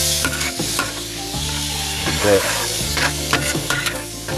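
Butter and oil sizzling on a hot barbecue hotplate, with a few sharp clicks and scrapes of metal tongs as a lump of butter is pushed across the plate.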